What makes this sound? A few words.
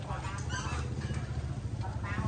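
motorbike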